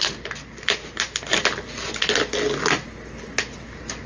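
Clear plastic snack bag of popcorn being pulled open by hand, crinkling in short sharp crackles for about three seconds.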